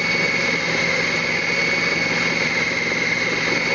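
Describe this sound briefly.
Nutrichef food processor's motor running steadily with a constant high whine and a low hum, its blade emulsifying eggs, mustard and lemon juice into mayonnaise.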